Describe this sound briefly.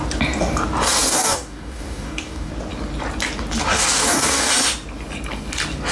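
Eating sounds of black bean noodles: chopsticks clicking against a glass plate.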